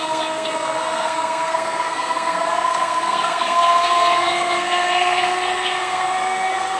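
EMU electric suburban train approaching, its traction motors giving a steady whine of several tones that rise slowly in pitch and grow louder towards the middle. A bird's rapid high chirping comes in two short runs, at the start and from about three seconds in.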